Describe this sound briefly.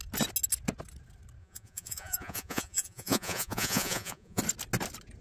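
Small pieces of scrap metal clinking and clattering irregularly as they are handled and dropped into plastic tubs, with some scraping.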